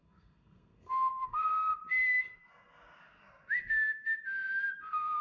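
Cockatiel whistling a tune: three clear notes stepping upward, a short pause, then a higher note followed by a run of notes stepping down.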